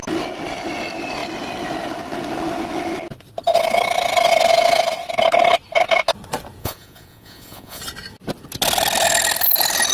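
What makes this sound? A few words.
power tool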